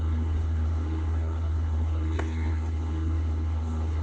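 Tattoo machine running with a steady low hum, its motor and needle stroke giving a fine even pulse. A faint click about two and a half seconds in.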